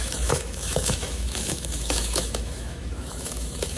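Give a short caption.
Plastic stretch wrap crinkling and crackling as it is pulled by hand around an engine block, in irregular sharp crackles.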